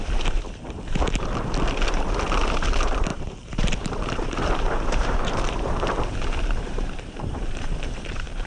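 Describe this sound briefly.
Wind rushing over the camera microphone and knobbly tyres rolling over a wet dirt trail on a fast mountain-bike descent, with frequent sharp clicks and knocks from the bike going over bumps and roots.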